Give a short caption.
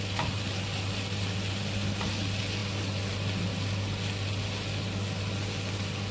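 Chicken pieces and chopped vegetables sizzling steadily as they fry in a pan, with a low hum underneath. A few light clicks come through.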